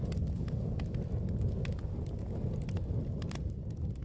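Fire crackling in a fireplace: scattered sharp pops and snaps over a low, steady rumble of flames.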